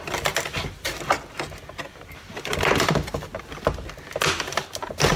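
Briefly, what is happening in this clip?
Irregular plastic clicks and snaps from electrical connectors being unclipped behind a loosened door trim panel, the trim rattling against the door.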